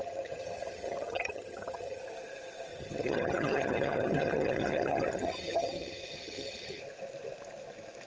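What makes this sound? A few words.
scuba bubbles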